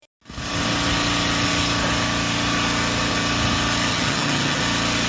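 Small petrol lawn mower engine running at a steady speed, starting abruptly about half a second in.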